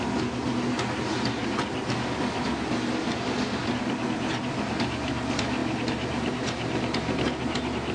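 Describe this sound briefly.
Automatic stainless-steel cutlery polishing machine running: a steady, loud mechanical din with a constant clatter of small clicks from its buffing wheel and fork-and-spoon holder mechanism.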